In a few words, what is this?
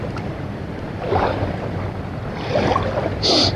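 waves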